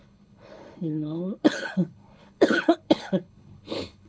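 A man coughing about four times in quick, short bursts over the last two seconds, after a brief voiced sound from the throat.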